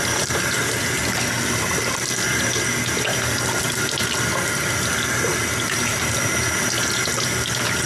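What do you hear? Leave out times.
Bathroom faucet running steadily into a sink, with scattered small splashes and drips as water is cupped in the hands and splashed onto the face to rinse off a facial scrub.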